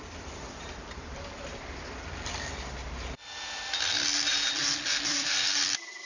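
Scratchy rubbing and handling noise for about three seconds. Then, after an abrupt cut, a Proxxon rotary tool grinds away the step in a cylinder head's intake port with a steady high-speed whine.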